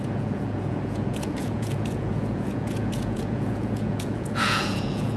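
Tarot cards being handled: a few faint clicks and a brief rustle near the end, over a steady low hum.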